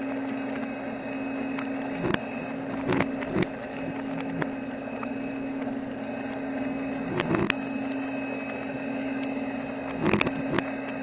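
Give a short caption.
A machine runs steadily with a constant low hum while the sculpture's loose pieces, tossed about inside a stainless-steel drum, click and knock against it at irregular intervals, now singly, now several in quick succession.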